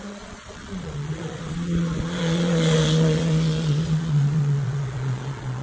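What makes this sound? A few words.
vehicle engine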